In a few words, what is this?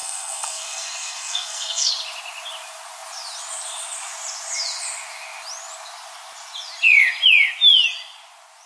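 songbird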